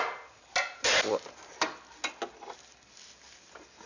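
Metal clanks and scrapes of a pry bar levering the coil spring off a Chevy S-10 door hinge: several sharp strikes, the loudest a burst about a second in, then smaller clinks over the next second and a half.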